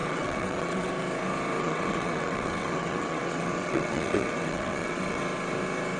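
Steady drone of a motor running without a break, with two faint clicks about three and a half seconds in.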